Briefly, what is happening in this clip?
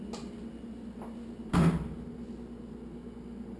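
A steady low hum.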